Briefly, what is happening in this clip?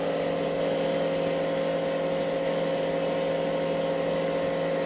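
Fully automatic polarizer film laminating machine running with a steady, unchanging mechanical hum of several even tones.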